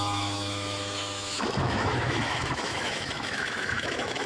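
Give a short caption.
A cargo ship sliding sideways down greased launch ways, a steady grinding tone from the hull.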